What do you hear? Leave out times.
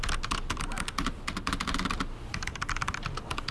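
Typing on a Hansung TFG ART mechanical keyboard with linear ArtBox switches.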